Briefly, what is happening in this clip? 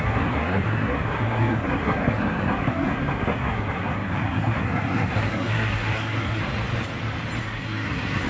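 Freight cars of a long Florida East Coast Railway intermodal train, double-stack container cars and trailer flatcars, rolling past close by.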